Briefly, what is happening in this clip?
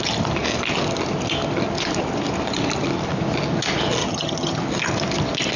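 Close-up chewing and biting of crispy deep-fried pork belly crackling (lechon kawali), with irregular sharp crunches and mouth clicks.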